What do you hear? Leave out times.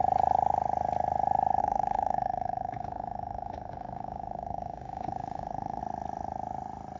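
Portable 12-volt tyre-inflator air compressor running, pumping up a car tyre through its coiled hose.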